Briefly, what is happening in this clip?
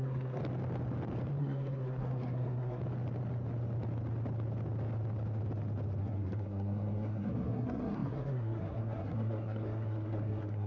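A vehicle engine running steadily while under way, loud, over a rushing noise.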